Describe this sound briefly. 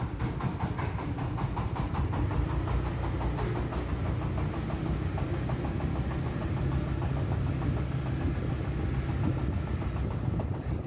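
The single-cylinder diesel engine of a homemade công nông farm truck running steadily under a load of sand, with a rapid, even knock.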